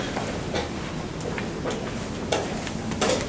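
Low room noise of a quiet playing hall with a scattering of sharp, irregularly spaced light clicks: chess pieces and clock buttons knocked down on nearby boards.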